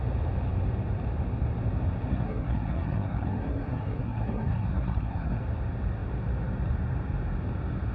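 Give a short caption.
Steady low rumble of airport ambience: distant jet aircraft engines and ground traffic mixed with wind noise.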